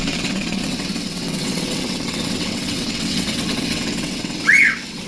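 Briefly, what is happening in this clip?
Small electric motor with a belt-driven eccentric rotor running on a wooden board, the board buzzing and rattling on a tile floor from the rotor's vibration.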